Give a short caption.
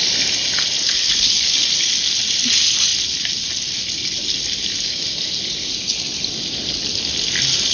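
Masala-coated chicken sizzling in an earthen clay pot, stirred with a wooden spatula.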